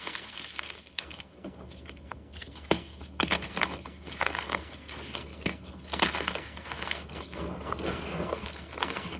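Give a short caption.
Reformed gym chalk hearts and chunks crushed by hand over a heap of chalk powder: a long run of irregular crunches and snaps with crumbling between them.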